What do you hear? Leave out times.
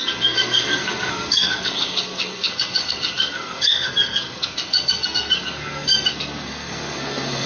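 Cockatiels chirping in quick runs of repeated notes, coming in bursts with short pauses between them, with a few sharp clicks among the calls.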